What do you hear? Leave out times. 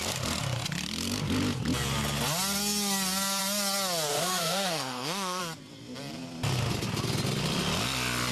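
Enduro dirt-bike engines revving hard as bikes pass one after another, the engine pitch rising and falling with throttle and gear changes.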